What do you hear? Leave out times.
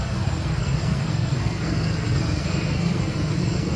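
Steady low rumble of outdoor background noise with a faint hiss and a thin, steady high tone above it.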